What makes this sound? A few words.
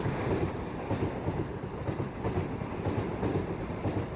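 train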